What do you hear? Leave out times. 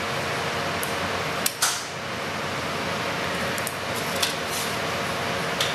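Steady hum of kitchen ventilation, with a few light clicks and taps of utensils on the plate and tray.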